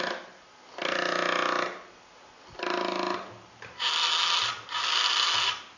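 Small 1000kv brushless motor of a homemade RC boat spinning its plastic propeller in five short throttle bursts with quiet gaps between them, the last two higher and brighter in pitch.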